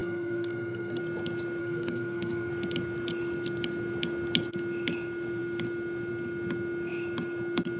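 Ballpoint pen inking short tick marks along the edge of a wooden square: faint, irregular clicks as the pen tip strikes and lifts off the wood, a few each second, over a steady hum.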